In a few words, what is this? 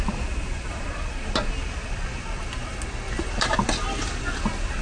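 pan handling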